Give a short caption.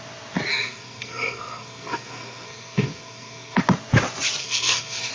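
A computer mouse clicking.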